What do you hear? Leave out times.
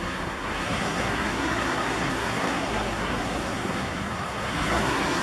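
Diesel-electric locomotive running as it slowly hauls a string of freight wagons along the station tracks: a steady engine drone with a low rumble, easing slightly a few times.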